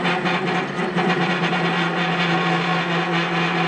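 Metal lathe running with a steady hum from its motor and drive, its tool bit cutting the end of a spinning metal shaft.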